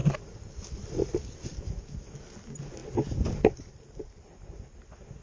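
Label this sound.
handling noise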